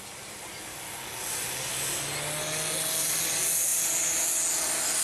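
Compact diesel pulling tractor's engine revving up at the start of a pull. The revs rise over the first couple of seconds and are then held high and steady, with a hiss growing in over the engine.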